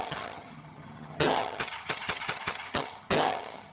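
Three loud rifle shots from an AR-style semi-automatic rifle, at the very start, about one and a half seconds in and near three and a third seconds, each ringing out with a long echo. A string of fainter sharp cracks falls between the second and third. Firing stops after the third shot as the rifle jams.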